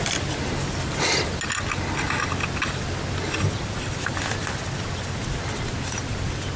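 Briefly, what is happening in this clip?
Small clicks and rustles of hands handling a brass pipe fitting and a roll of PTFE thread-seal tape.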